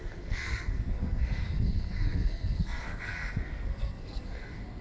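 Crows cawing, several short harsh caws spread across a few seconds, over a steady low rumbling noise.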